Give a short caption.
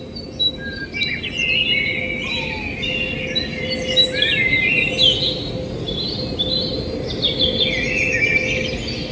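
A litter of four-week-old Bullmastiff puppies squeaking and whining, many short high-pitched squeals overlapping in a constant chatter.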